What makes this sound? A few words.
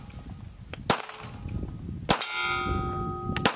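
gunshot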